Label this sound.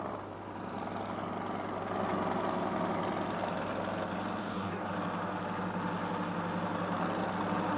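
bulldozer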